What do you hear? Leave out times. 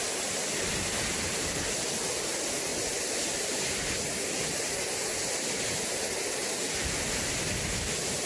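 Artificial waterfall pouring down a rock face into a pool close by: a steady, loud rush of falling water.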